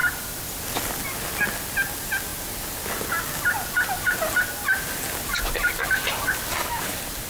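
Wild turkeys calling: a loose series of short, quick high notes, like clucks and yelps, that thickens in the middle, with a few sharp clicks mixed in.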